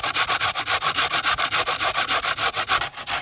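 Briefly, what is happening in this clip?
Raw carrots being grated by hand on a metal box grater.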